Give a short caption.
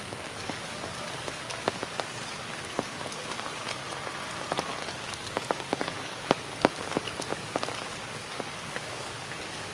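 Heavy rain falling: a steady hiss with many scattered sharper drops ticking on surfaces.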